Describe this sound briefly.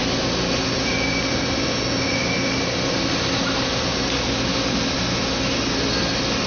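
Steady machine-shop background hum and hiss, like ventilation or machinery running.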